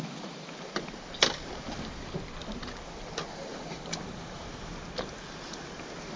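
Wind buffeting the microphone and water washing against the hull of a drifting fishing boat, with a handful of short sharp clicks and knocks, the loudest about a second in.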